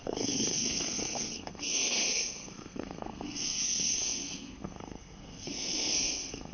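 Domestic cat purring close to the microphone, the purr swelling with each breath, about four times.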